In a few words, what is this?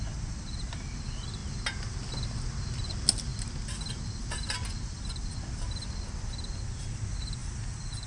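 insect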